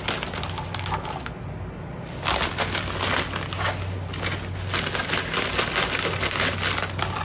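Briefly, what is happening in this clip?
Clear plastic bag crinkling in stretches with short pauses as a hand fills it with pieces of crisp baked chiffon cake rusk.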